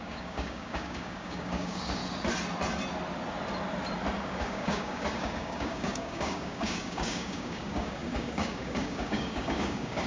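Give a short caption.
E001 series 'Train Suite Shiki-shima' train passing.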